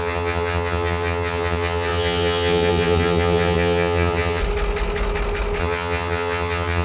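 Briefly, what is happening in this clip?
Diesel locomotive engines running with a steady low rumble and a constant hum as two coupled locomotives move slowly along the track.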